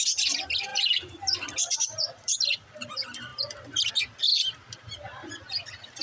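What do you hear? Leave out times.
A flock of budgerigars chattering and chirping without a break, with a few short held whistles mixed in.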